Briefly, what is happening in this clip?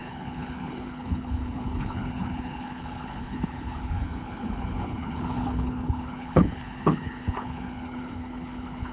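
A fishing boat's engine idling with a steady hum, a faint whine above it that slowly wavers up and down in pitch.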